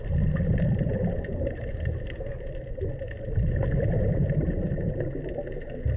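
Underwater sound picked up through a camera housing: a steady murky hiss with two low, bubbling rumbles about three seconds apart, the sound of a scuba diver breathing out through a regulator. A singing voice comes in near the end.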